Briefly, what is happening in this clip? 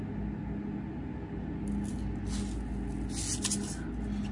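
Metal screw lid being twisted off a small jar of salt: faint scraping and a few light clicks.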